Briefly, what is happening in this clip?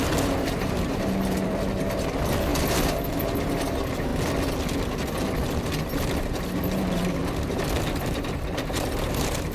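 Off-road rally vehicle's engine heard from on board while driving a rough track at pace. The engine note repeatedly climbs and drops back as it goes through the gears, over steady road and chassis noise with occasional knocks from bumps.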